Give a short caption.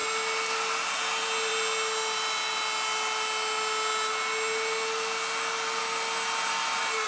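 Table-mounted router switched on and spinning up with a quickly rising whine. It runs steadily while a wooden bar is fed past its profile bit.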